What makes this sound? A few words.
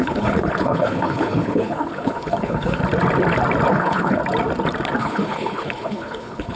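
scuba bubbles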